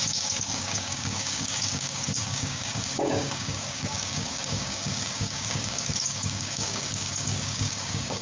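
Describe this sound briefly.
Beetroot and chicken balls deep-frying in hot oil.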